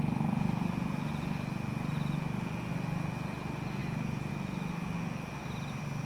Lane TaoMi, Puli Township - Frogs chirping
Frogs chirping
Zoom H2n MS+XY
Puli Township, 桃米巷52-12號, 26 March 2016, 20:48